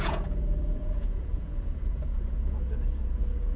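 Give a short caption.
Off-road 4x4 engine idling steadily.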